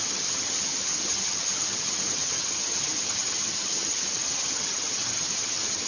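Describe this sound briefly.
Waterfall pouring into a rock pool: a steady rushing hiss that does not change.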